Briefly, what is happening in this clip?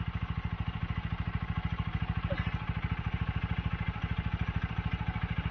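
Single-cylinder motorcycle engine of a TVS Apache idling steadily, with an even pulse.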